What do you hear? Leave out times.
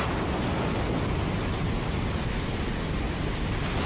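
Thunderstorm over the sea.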